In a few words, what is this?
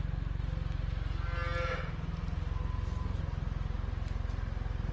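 cow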